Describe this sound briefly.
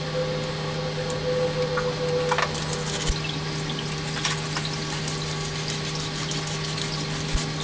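A steady low hum, with scattered light clicks, crinkles and scrapes from handling baking paper and a PVC-pipe squeegee over a wet epoxy fibreglass and carbon-fibre fin layup.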